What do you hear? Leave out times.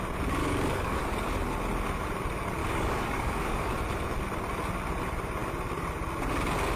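Go-kart's small engine running steadily under way, loud and close, with no let-up.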